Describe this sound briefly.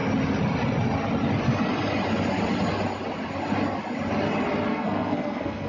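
Heavy wheel loader's diesel engine running loud under load as it scoops and pushes landslide rock with its bucket.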